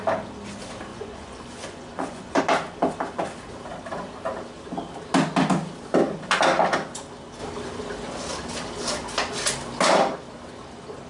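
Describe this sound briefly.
Scattered clinks, taps and rustles of small objects handled on a wooden counter: a glass shot glass set down, metal scissors picked up and put down, and a paper spore envelope being cut and opened.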